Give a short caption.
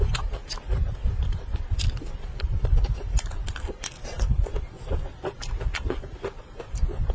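Close-miked chewing and wet mouth smacks of a person eating.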